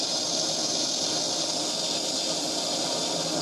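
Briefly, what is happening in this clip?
Hand-held MAPP gas torch burning with a steady hiss, heating a sweated copper shutoff-valve joint to melt the solder.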